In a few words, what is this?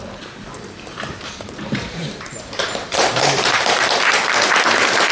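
applause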